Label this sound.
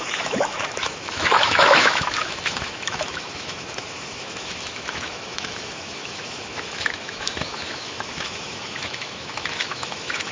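water splashing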